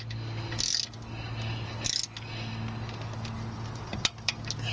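Ratchet on a long extension tightening an oil pan bolt to torque: short bursts of ratchet clicking about a second apart, then a few separate sharp clicks near the end. A steady low hum runs underneath.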